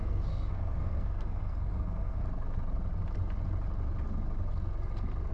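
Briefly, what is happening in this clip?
Scotty 2500 electric line puller running steadily as it hauls a crab hoop net's rope up from the water, over a steady low rumble, with a few faint clicks.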